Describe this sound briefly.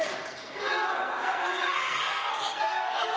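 Basketball game in an echoing gym: a basketball bouncing on the hardwood court a couple of times under a steady din of players' and spectators' shouts and chatter.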